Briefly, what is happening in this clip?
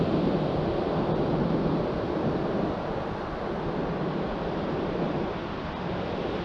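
Wind buffeting the microphone in irregular gusts, over a steady wash of surf.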